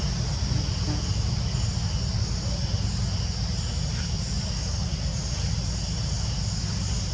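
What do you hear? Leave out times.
Steady chorus of insects trilling, a high continuous buzz that runs unbroken, over a low steady rumble.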